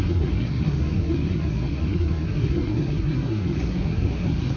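Steady low rumble inside the cabin of a Boeing 777-300ER on its landing approach: its GE90 turbofan engines and the rush of air past the fuselage, with faint steady high tones over it.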